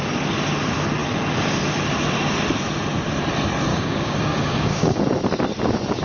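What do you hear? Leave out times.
Jet engines of a four-engined airliner (Airbus A340 type) running steadily on the runway, a constant whine over a broad rush.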